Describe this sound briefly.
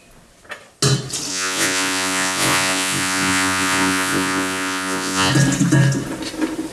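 Scattered clinks and knocks of a glass jar and kitchenware as salt is added to a pot of boiling water.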